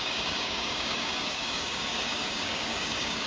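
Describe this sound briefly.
Large vertical wood band saw running steadily while ripping a trembesi (rain tree) plank lengthwise, with a continuous loud cutting noise.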